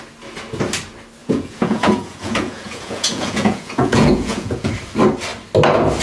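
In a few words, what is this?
wood knocks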